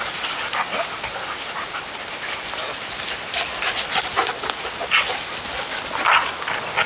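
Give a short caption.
Several dogs panting and moving about through brush and heath, with rustling and short sharp snaps.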